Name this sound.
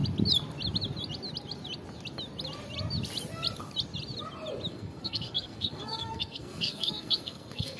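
chick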